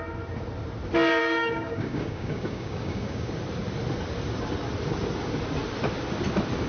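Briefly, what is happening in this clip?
SEPTA electric multiple-unit commuter train sounding its air horn as it approaches.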